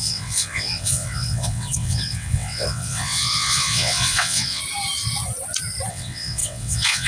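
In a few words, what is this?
bamboo pole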